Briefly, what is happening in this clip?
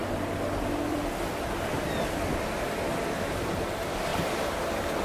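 Small waves breaking and washing up a sandy beach.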